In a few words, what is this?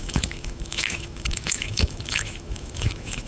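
lotion massage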